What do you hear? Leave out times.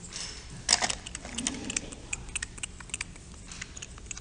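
Colored pencils clicking and rattling against one another while being picked through.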